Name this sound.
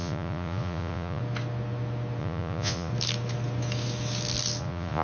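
spray bottle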